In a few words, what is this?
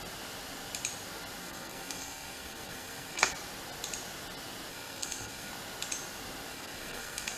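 computer mouse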